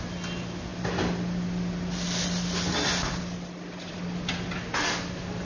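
Metal scoop and stainless steel bowl scraping and knocking, with plastic rustling, as red chili powder is scooped from a bag and tipped into a steel bowl on a kitchen scale: a series of short scrapes, the loudest knock about two and a half seconds in, over a steady low hum.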